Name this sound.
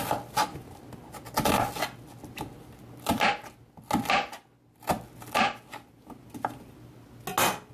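knife chopping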